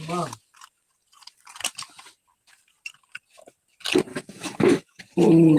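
Dogs crunching and chewing pieces of cake, with a few sharp, loud crunches about four seconds in.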